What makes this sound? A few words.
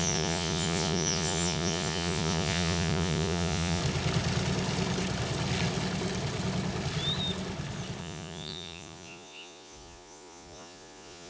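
boat engine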